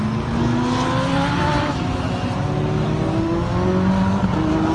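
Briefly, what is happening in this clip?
A pack of race car engines running hard as the cars stream through a corner and past, several engine notes overlapping and rising and falling in pitch.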